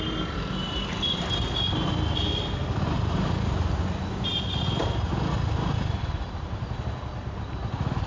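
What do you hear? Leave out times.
Street traffic.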